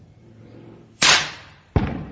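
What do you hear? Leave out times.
Mendoza PK-62 break-barrel spring air pistol.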